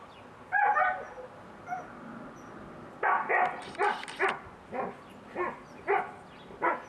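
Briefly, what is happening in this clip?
Huskies playing through a gap under a fence, giving short barks and yips in quick runs broken by brief pauses.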